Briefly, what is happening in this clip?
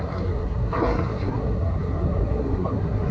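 Steady low rumble of wind on the microphone.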